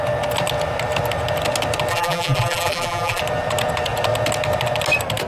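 Rapid, irregular sharp clicks like typing on a keyboard, over a faint steady tone and low hum; it all fades out at the very end.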